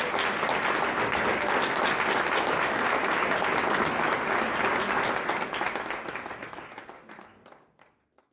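Audience applauding: dense, sustained clapping that tapers off over the last couple of seconds and stops.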